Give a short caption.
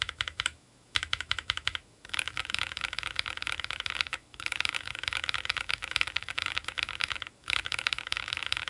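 Akko Rose Red linear mechanical key switches being typed on in a keyboard.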